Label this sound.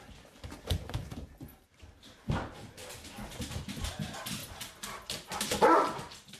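dog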